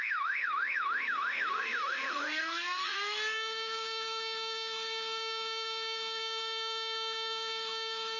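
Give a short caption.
1969 5.5 kW motor-driven rotor siren spinning up.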